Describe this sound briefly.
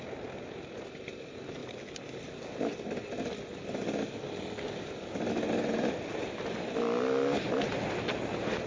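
Enduro motorcycle engine running on a rough dirt trail, its revs rising and falling over and over, with sharp knocks and rattles from the bike over the bumps.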